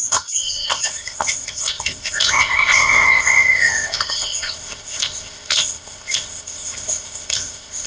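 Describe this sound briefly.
Close eating sounds: short clicks and smacks of fingers working rice and of chewing, over a steady high insect trill.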